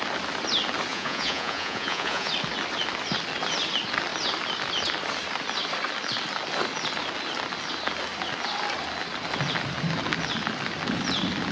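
Steady rain hiss with a bird repeating a short falling chirp about twice a second. A low rumble builds near the end.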